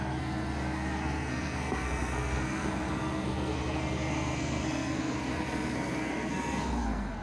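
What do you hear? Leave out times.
New Holland E30SR mini excavator digging, its diesel engine running steadily under load with the hydraulics working, and a few sharp knocks from the bucket and arm.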